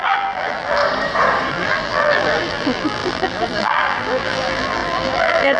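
Several dogs barking and yipping in short bursts over the chatter of a crowd.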